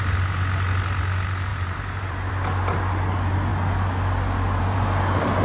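Steady low drone of an approaching train's diesel locomotive, still far off down the track. A car drives over the grade crossing about five and a half seconds in, its tyre noise swelling and peaking as it passes.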